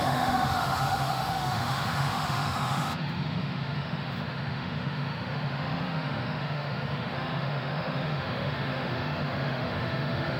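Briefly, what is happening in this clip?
Versatile 260 tractor's Cummins diesel engine running steadily under load as it pulls a six-row corn planter through the field.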